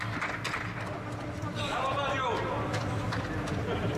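Scattered hand claps, then a man's short shout about two seconds in, with a faint steady hum underneath.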